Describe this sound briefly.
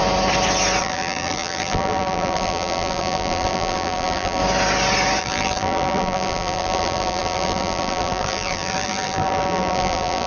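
Carpet-cleaning machine motor running with a steady whine.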